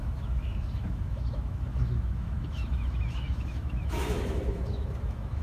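Outdoor farmyard ambience: a steady low rumble with a few faint, short bird chirps, and a brief hissing rustle about three and a half seconds in.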